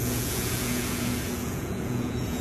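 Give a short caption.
Sydney Trains electric train standing at an underground platform, its equipment giving a steady low hum.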